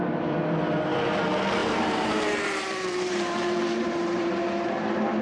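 Vanwall Vandervell hypercar's Gibson V8 engine running at high revs on track, its pitch falling about halfway through as it passes by.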